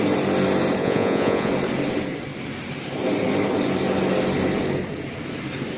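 A motor-driven machine running steadily with a high whine over it. It eases off for a moment about two seconds in and again near the end, then cuts off abruptly.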